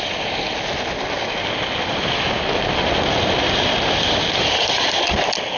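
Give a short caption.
Wind rushing over the camera and the drift trike's wheels rolling on wet asphalt, getting steadily louder as the trike picks up speed downhill.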